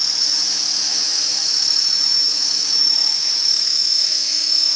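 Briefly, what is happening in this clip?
Small electric RC helicopter hovering: a steady, high-pitched whine of the motor and gears over the rotor noise.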